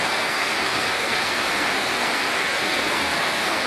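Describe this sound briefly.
Heavy downpour falling steadily on grass and a flooded street: an even, unbroken hiss.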